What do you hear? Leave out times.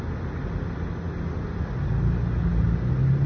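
A car engine running with a low, steady hum.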